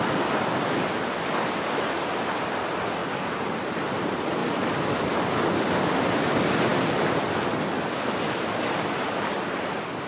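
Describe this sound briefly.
Ocean surf: a continuous wash of breaking waves that swells and eases.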